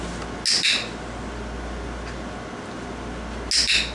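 Handheld training clicker pressed twice, about three seconds apart, each press a sharp double click of press and release. In clicker training each click marks the puppy's behaviour for a treat.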